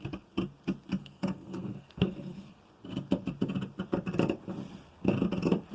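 Scissors snipping through fabric and its paper pattern in a quick, irregular series of short cuts, with the cloth rustling against the table between snips.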